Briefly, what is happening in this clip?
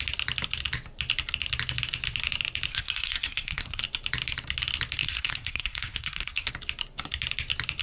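Continuous fast typing on an Equalz Zer0.9 mechanical keyboard with a polycarbonate plate, linear Gateron Milk switch housings with Kailh Black stems and 67 g JWK springs, and ePBT keycaps, with no dampening. The keystrokes come as a steady, dense stream of soft clacks.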